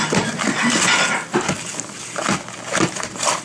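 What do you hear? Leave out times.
Newspaper and tissue paper rustling and crinkling under two African grey parrot chicks as they shuffle about, with many sharp clicks and taps.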